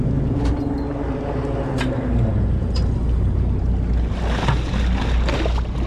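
Fishing boat's engine running steadily with a low drone while longline gear is hauled, with a few sharp ticks. About four seconds in, water splashes at the hull as a hooked halibut thrashes at the surface.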